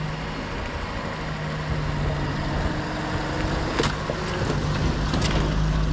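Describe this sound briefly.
UAZ-469 off-roader driving: steady engine and road rumble.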